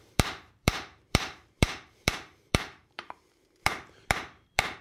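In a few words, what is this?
hammer on anvil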